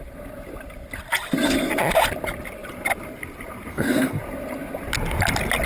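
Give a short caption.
Seawater gurgling and sloshing around a submerged handheld camera.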